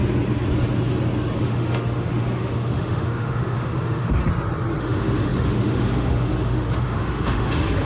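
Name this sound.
cabinet lid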